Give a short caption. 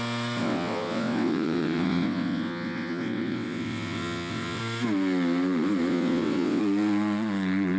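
KTM motocross bike engine revving hard, its pitch climbing and dropping back again and again as the rider accelerates, shifts and rolls off.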